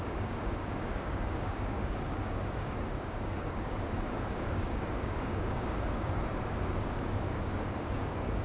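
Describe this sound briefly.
Ocean surf breaking on a rocky beach.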